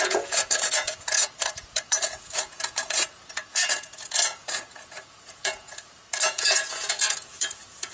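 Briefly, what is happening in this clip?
Fiskars tin snips cutting through the thin steel wall of a number 10 tin can: irregular runs of sharp metallic snips and crunches as the blades bite along the rib, with the can sheet ringing faintly.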